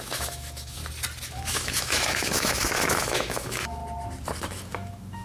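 A small paper care card being handled and unfolded: paper crinkling and rustling in a run of short crackles, loudest about two to three seconds in, then quieter.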